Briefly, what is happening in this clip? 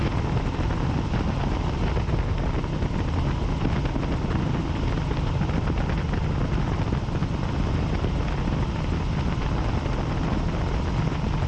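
Helicopter in flight: loud, steady rotor and engine noise, heaviest in the low end, with a faint steady whine over it.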